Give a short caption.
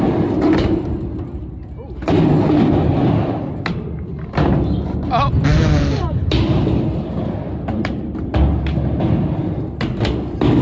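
Skateboard wheels rolling on a skatepark ramp.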